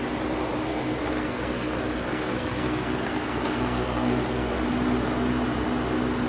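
Electric fan running steadily at speed: a continuous motor hum under the airy rush of the spinning blades.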